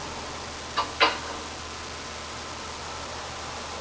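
Steady low hiss of a quiet room on a webcam microphone, with two quick small clicks close together about a second in.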